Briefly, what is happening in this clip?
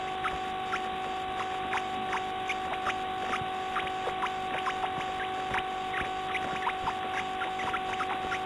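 Steady electrical hum and whine from a nest-box camera's audio line.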